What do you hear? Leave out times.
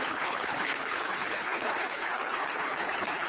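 Audience applauding.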